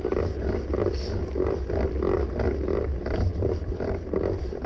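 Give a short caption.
Mountain bike ridden fast over rough dirt singletrack, heard from a camera riding with it.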